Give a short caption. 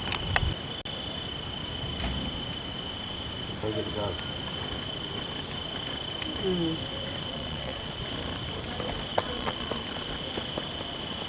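Crickets chirring in a steady chorus.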